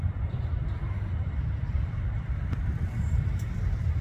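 Airliner jet engines giving a loud, steady low rumble, with a faint steady whine above it.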